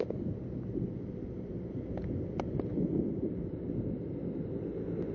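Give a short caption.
Wind buffeting the microphone over the steady rumble of highway traffic.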